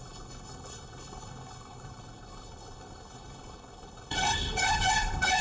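Vehicle horns honking in repeated loud blasts, starting suddenly about four seconds in, over a low steady background hum.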